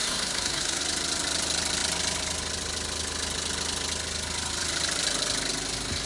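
Nissan Civilian bus's TD42 4.2-litre straight-six diesel engine idling steadily. A light click sounds about six seconds in.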